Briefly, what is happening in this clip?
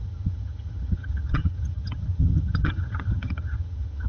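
Stand-up paddleboard on the water, heard from a camera on the board itself: paddle strokes and water lapping against the board, with many sharp, irregular knocks and taps through the board and a steady low rumble.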